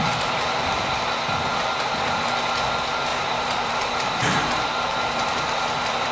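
Model freight train running on a layout: a steady rolling noise of the cars' wheels on the track, with one sharp click about four seconds in.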